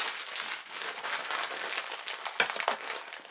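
Clear plastic packaging bag crinkling and rustling as it is handled and opened around a folded blanket, with a sharper crackle about two and a half seconds in.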